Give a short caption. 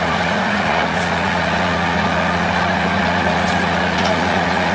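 Heavy truck's diesel engine running steadily.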